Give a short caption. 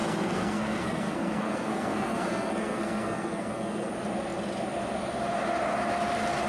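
Diesel coach buses and heavy trucks passing at speed on a highway: engine note and tyre noise swell as a coach goes by and fade as it pulls away.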